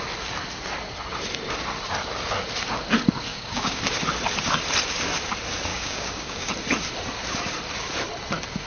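Black and Tan coonhound worrying a freshly killed raccoon in tall grass: rustling and scattered short noises from the dog, the loudest about three seconds in.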